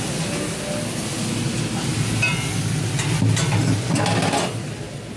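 Food frying in a pan with a steady sizzle. A few sharp clatters of kitchen utensils and dishes come about two and a half seconds in and again around three and a half to four and a half seconds in, and the sizzle grows fainter near the end.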